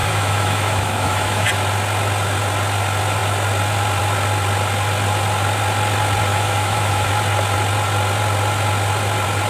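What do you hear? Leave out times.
Steady electrical hum with a whirring background.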